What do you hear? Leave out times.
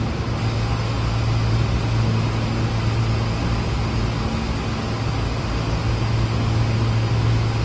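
Hankyu commuter train standing at a platform with a steady low hum.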